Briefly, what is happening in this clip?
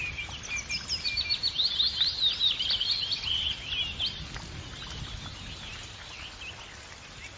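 Small songbirds singing in rapid trills and chirps, phrase after phrase.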